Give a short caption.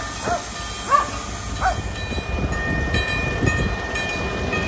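An ALn 668 diesel railcar running on the line.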